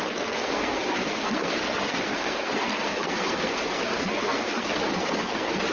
river Drava, Loka - murmuring stone
Starše, Slovenia, 29 November 2015, 14:37